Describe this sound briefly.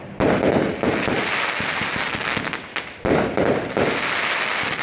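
Aerial fireworks going off: an irregular run of sharp bangs and pops from bursting shells, in clusters, with a steady hiss between the louder bursts.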